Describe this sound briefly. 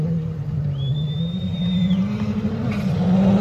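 Rally cars at full attack on a gravel stage, engines revving hard, the pitch dropping and climbing again and again with lifts and gear changes through the corner, over the hiss of gravel and tyres.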